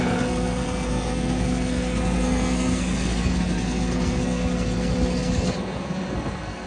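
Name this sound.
excavator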